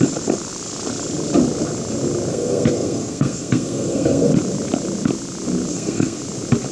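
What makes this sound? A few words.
basketball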